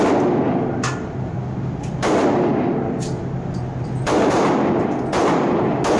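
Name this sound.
gunshot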